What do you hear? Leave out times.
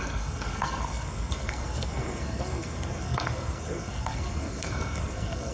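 Pickleball rally: sharp pops of paddles hitting a plastic pickleball and of the ball bouncing on the hard court.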